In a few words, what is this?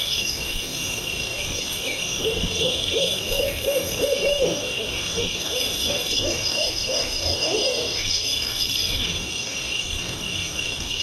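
owl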